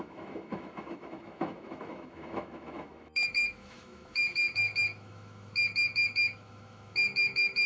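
Siemens iQ700 washing machine sounding its error alarm: groups of about five quick high beeps repeating every second and a half or so, after a few seconds of rhythmic noise. The alarm signals error E18, the machine failing to pump out its water, here a clogged drain pump.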